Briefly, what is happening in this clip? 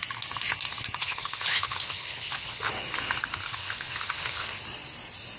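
Aerosol spray-paint can hissing as white paint is sprayed onto a metal PC case side panel in long passes.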